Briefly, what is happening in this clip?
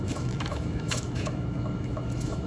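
Wire soap cutter being drawn down through a loaf of cold process soap: faint, scattered clicks and ticks from the wire and cutter arm.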